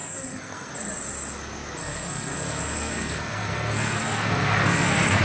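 Night insects trilling in repeated high-pitched bursts. Under them a passing vehicle's noise swells from about three seconds in and is loudest near the end.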